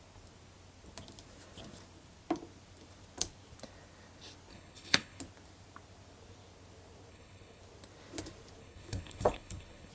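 Double-sided mounting tape being pressed onto a plastic battery case and cut with scissors: a few scattered soft clicks and handling noises, with a sharper scissor snip about five seconds in.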